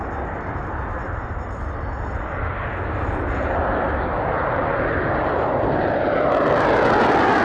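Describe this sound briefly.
Panavia Tornado GR4 taking off on afterburner, its twin RB199 turbofans making loud jet noise.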